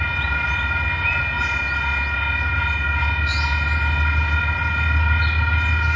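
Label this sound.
locomotive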